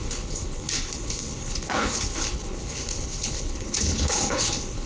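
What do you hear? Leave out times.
Scattered soft clicks, taps and scrapes of a boning knife working along a whole fish's bones and against a plastic cutting board as the flesh is separated.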